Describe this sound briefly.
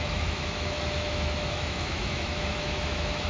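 Freight train hauled by an electric locomotive rolling past: a steady rumble and hiss of wheels on rails, with a steady high-pitched hum over it.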